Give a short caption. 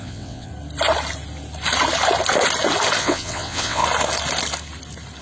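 Shallow muddy water splashing and sloshing as a cast net full of fish is gathered and hauled out by hand.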